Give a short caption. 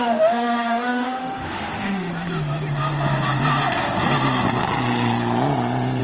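Rally car engines at a bend.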